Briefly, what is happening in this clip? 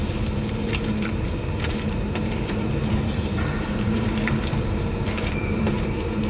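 Checkweigher with its conveyor belt running, a steady machine noise with a thin high whine.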